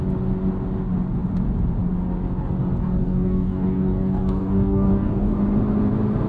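Honda Civic Type R FL5's turbocharged 2.0-litre four-cylinder, heard from inside the cabin through an MRT Street Race straight-through axle-back exhaust, cruising at highway speed with a steady exhaust drone. The drone rises a little in pitch over the last few seconds as the car speeds up.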